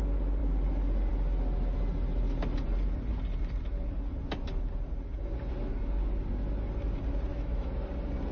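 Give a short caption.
Car driving at road speed: steady low rumble of tyres and engine. The engine's hum drifts gently up and down in pitch.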